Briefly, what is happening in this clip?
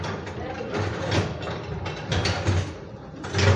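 Samosas deep-frying in a pan of hot oil with a steady sizzle, broken by a run of clattering knocks and clinks.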